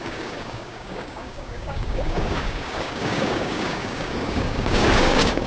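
Wind and water rushing past a sailboat under spinnaker, with wind on the microphone. The rushing swells louder about five seconds in.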